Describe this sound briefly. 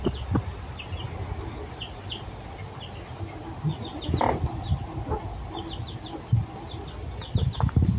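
Animal calls in a sawdust-floored pen: short high chirps come in small groups throughout.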